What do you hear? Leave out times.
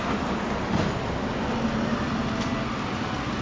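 Road traffic: motor vehicles running, with a short horn toot.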